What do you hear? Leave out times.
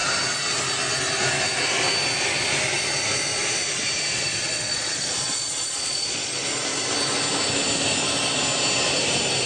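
Loud, steady engine and propeller noise heard inside the cabin of a single-engine light aircraft.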